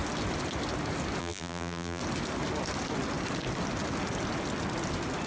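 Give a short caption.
Meltwater trickling and dripping from melting glacier ice, a steady faint rushing.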